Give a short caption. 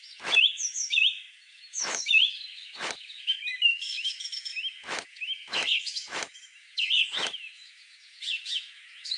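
Small birds chirping and twittering continuously.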